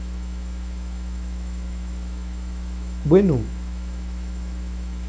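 Steady low electrical hum, with one short spoken word about three seconds in.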